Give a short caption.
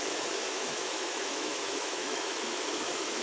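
Steady whooshing hiss of running fans, even and unbroken.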